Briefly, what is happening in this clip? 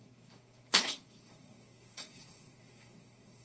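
Plastic clacks as a toddler handles a desk telephone on the floor.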